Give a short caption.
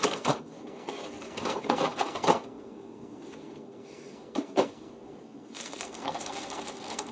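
Rigid black plastic toy packaging being handled and opened.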